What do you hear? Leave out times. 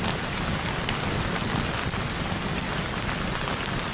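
Steady rain ambience with scattered sharp crackles from a fireplace.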